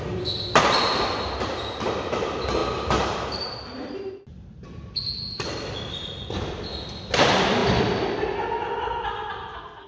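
Badminton doubles rally in a reverberant indoor hall: sharp racket-on-shuttlecock hits, short high shoe squeaks on the court and players' voices. The sound fades out near the end.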